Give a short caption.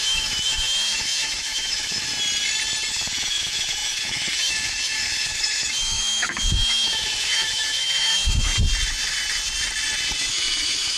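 Angle grinder with a thin disc running on the sheet-metal blower housing.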